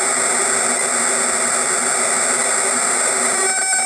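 Audio output of an Arduino logistic-map chaotic signal generator, a steady hiss much like white noise from its crudely filtered pulse-width-modulated outputs. About three and a half seconds in, a steady pitched tone with overtones comes through the hiss: the map settling into periodic behaviour, with the added noise still mixed in.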